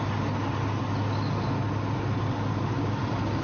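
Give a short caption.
Steady engine hum and tyre and road noise heard from inside a moving car, with a few brief swells of hiss.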